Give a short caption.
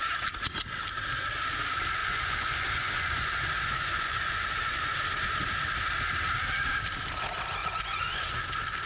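Onboard sound of an RC buggy driving: its motor and drivetrain whine at a steady pitch over the rumble of its tyres on grass and gravel.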